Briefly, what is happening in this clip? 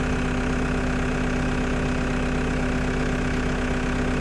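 Skid loader engine idling steadily.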